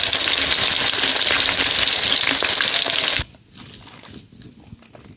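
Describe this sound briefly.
Whole green chillies sizzling in hot oil in an iron kadhai, with the oil spattering in many small pops.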